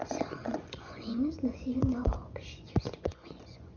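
A girl whispering close to a phone's microphone, with a few sharp taps of fingers on the phone, the loudest pair about two seconds in and two more about a second later.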